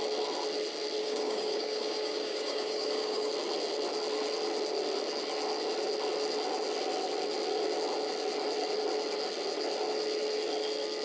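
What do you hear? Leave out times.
Fused-filament 3D printer running as it extrudes plastic: a steady mechanical whirr with a held hum from its motors.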